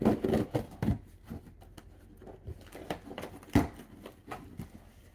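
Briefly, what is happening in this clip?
A cardboard shipping box being opened with scissors: scraping, crinkling and a run of sharp clicks and knocks.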